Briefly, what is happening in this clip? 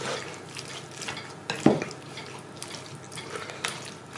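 A slotted spatula stirring sliced sausage, onions and potatoes through a thick sauce in a glass bowl: a soft, wet stirring noise with scattered clicks and knocks of the utensil against the glass.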